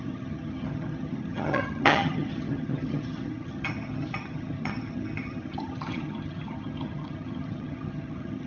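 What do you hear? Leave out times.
Tea poured from a pot through a metal mesh strainer into a glass mug.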